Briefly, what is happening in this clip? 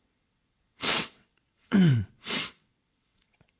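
Close breathing into a phone microphone.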